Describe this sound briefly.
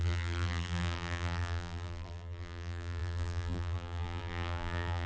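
Hero Xpulse 200 single-cylinder motorcycle engine running steadily under way on a dirt trail.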